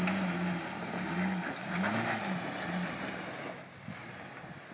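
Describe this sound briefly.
Jeep Wrangler's engine working in short throttle blips as it crawls over boulders.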